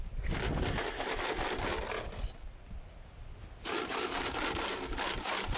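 Quick runs of footfalls on dry grass and dirt, in two bouts: one starting about half a second in and one from about the middle until near the end, with a brief high hiss about a second in.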